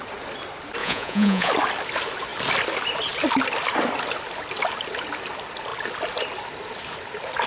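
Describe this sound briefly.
Shallow river water splashing and sloshing as people wade and grope with their hands along the bank.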